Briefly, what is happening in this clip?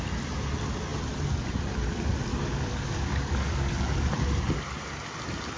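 Wind rumbling unevenly on a phone microphone over a steady hiss.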